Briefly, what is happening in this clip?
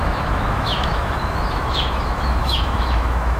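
Outdoor wind: a steady rushing that swells and fades, with low rumbling gusts on the microphone.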